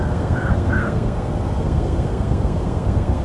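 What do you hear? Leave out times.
Woodland ambience.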